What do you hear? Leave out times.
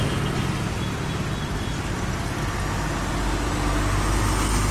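Road traffic.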